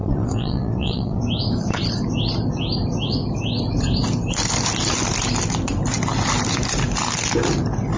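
A small bird chirping over and over, about two short rising chirps a second, with one sharp click about two seconds in. From about halfway, a hand stirs a plastic basket full of slate pencils, and the sticks clatter and scrape against each other and the basket.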